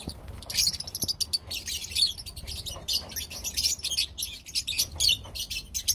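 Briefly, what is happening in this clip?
A flock of lovebirds, mostly Fischer's lovebirds, chattering together in a constant high-pitched twittering.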